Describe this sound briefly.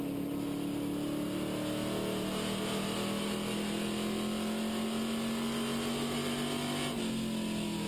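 Dare Stock race car's engine heard from inside the cockpit while racing on a short oval.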